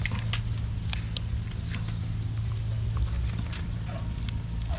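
Soft wet squishing and scraping of a chili-paste-coated scad being forced by gloved hands into a bamboo tube it barely fits, with scattered small clicks. A steady low hum runs underneath.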